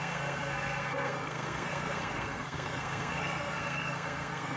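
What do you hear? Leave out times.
The onboard engine of an Aust-Mech ADOG drive-over grain hopper running steadily while the machine drives under its own power.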